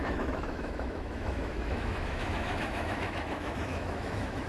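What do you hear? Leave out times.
Freight cars rolling past close by: a steady rumble of steel wheels on the rails with a rapid clickety-clack.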